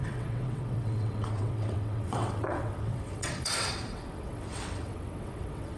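A spoon and small bowls being handled on a countertop: a few scattered clinks and clicks, the loudest nearly four seconds in. A faint low hum runs under the first half.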